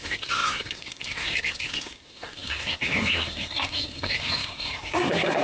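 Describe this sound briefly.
A group of ducklings peeping continuously in rapid, high overlapping chirps as they swim.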